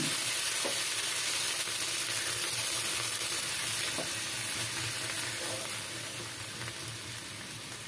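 Boiled chickpeas and potato pieces sizzling as they go into a pan of hot spiced oil and masala, loud at first and dying down steadily. They are stirred with a wooden spatula, with a few sharp taps against the pan.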